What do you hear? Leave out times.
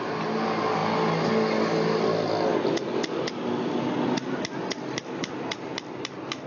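Small hammer tapping a nail into a bull's hoof claw.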